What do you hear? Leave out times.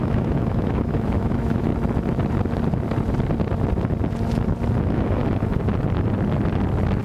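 DJI Phantom 2 quadcopter's motors and propellers humming steadily in flight, picked up by the GoPro mounted on it, with wind rushing over the microphone.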